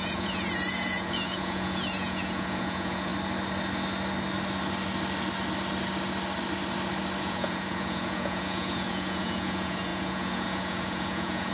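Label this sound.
rotary tool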